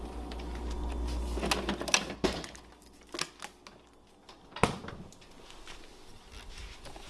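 Scattered knocks, clicks and rustles of household handling: a refrigerator door being closed and a plastic water bottle being picked up, with one sharp knock about four and a half seconds in.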